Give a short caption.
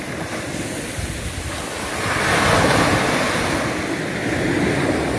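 Small sea waves breaking and washing up a sandy shore.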